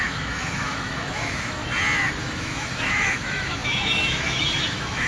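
A crow cawing again and again, about five calls spaced roughly a second apart.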